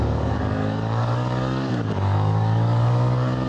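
The Ronin 47 motorcycle's Buell 1125 V-twin engine accelerating under load. Its pitch climbs, drops sharply at an upshift about two seconds in, climbs again, and drops at a second upshift near the end.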